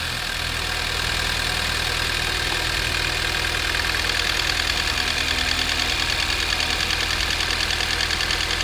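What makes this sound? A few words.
car engine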